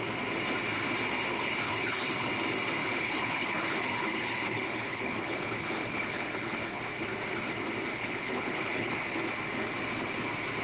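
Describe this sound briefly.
A few soft knocks.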